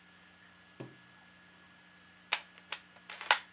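Plastic magazine of a spring airsoft machine pistol being handled and pushed into the grip: a soft knock about half a second in, then a few sharp plastic clicks in the second half, the loudest near the end as the magazine goes home.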